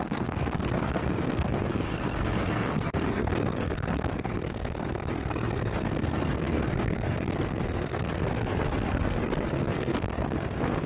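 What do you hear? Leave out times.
Military helicopter rotor and turbine noise with wind rush, heard from aboard a helicopter in flight.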